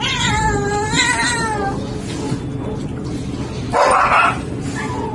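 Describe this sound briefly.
A kitten meowing.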